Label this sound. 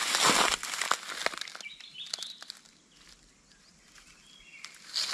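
footsteps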